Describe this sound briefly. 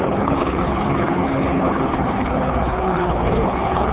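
Several small single-cylinder two-stroke Puch 50cc moped engines running and being revved up and down, their pitches wavering over one another.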